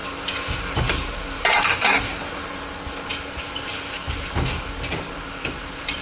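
TGF 50 automatic pipe cutter running on brass pipe: a steady machine hum with a quick cluster of sharp metallic clanks about one and a half seconds in, and a duller thump before and after them as the machine cycles.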